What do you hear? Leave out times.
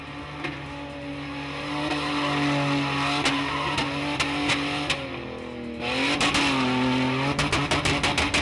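Toyota Land Cruiser SUV drifting through a burnout, its engine held at high, steady revs while the tyres squeal.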